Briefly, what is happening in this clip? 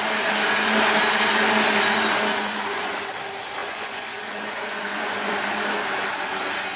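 Electric trains running past at close range.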